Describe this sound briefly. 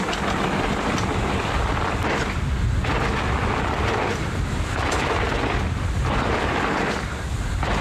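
Mountain bike being ridden down a trail: wind rumbling on the bike-mounted or helmet camera microphone.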